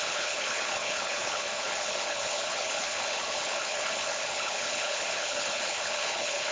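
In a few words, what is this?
lathe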